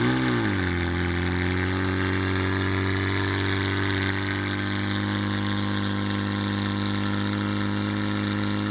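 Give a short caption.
Portable fire pump's petrol engine running at high revs while it pumps water from the tank out through the hose lines.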